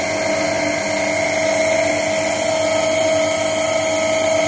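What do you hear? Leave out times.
A car windscreen wiper motor, run from a computer power supply, driving a Sherline mini lathe with a steady whine as the spindle turns a metal bar.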